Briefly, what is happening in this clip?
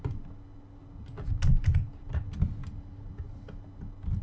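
Computer keyboard keys clicking irregularly in quick, scattered presses.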